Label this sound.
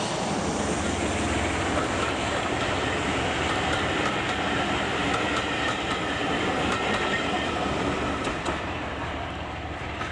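diesel train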